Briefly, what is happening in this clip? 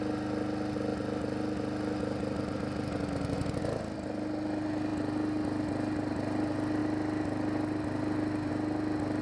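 Briggs & Stratton Classic push-mower engine running steadily at constant speed, freshly swapped onto a new deck and running after the repair.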